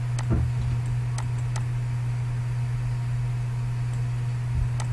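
A computer mouse clicking about four times over a steady low electrical hum.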